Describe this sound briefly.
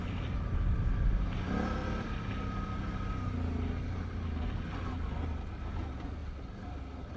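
Can-Am Outlander ATV engine running under way.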